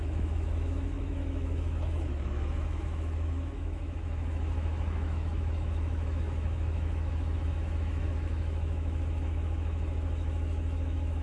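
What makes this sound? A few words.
truck engine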